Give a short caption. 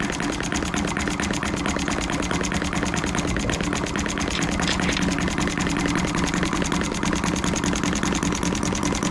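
Model M12B single-cylinder overhead-valve four-stroke model engine idling at a very low speed, firing in an even, steady rhythm of sharp pops.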